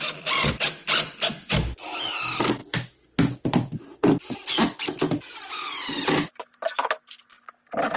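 Cordless drill/driver driving pocket-hole screws into a pine frame: a run of short bursts of the motor, then two longer runs of about a second each with a wavering high whine as the screws seat. Quieter short knocks near the end.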